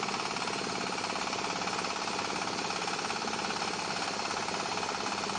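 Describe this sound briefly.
Small engine of a homemade crawler-tracked trencher running steadily under load while its cutter digs a furrow in sandy soil.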